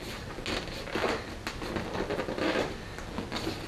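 Hands pressing and rubbing the end of a reproduction padded dash pad to work it into shape: a few faint, short scuffing rustles.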